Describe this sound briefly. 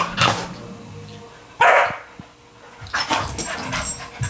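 Two dogs, a grown dog and a six-month-old puppy, play-fighting.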